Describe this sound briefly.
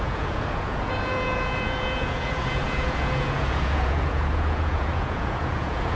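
City traffic noise, steady.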